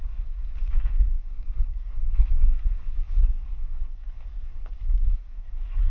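Wind buffeting the microphone of a bike-mounted action camera as a mountain bike rolls quickly along a dirt singletrack, with tyres on loose leaf litter and a few short clicks and rattles from the bike over bumps.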